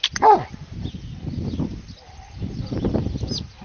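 A Spanish mastiff gives one short, loud bark about half a second in, followed by low rumbling noise.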